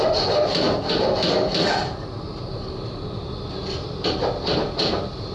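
Rhythmic hand scraping or rubbing strokes, about three a second, which stop about one and a half seconds in. A few sharp knocks follow, over a steady low machinery hum.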